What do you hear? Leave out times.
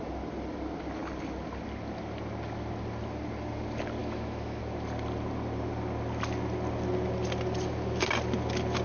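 Outboard motor of a passing boat running at speed: it grows louder.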